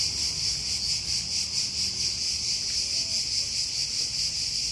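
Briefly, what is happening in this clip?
A chorus of cicadas gives a continuous, high-pitched buzz with a fast, fine pulse.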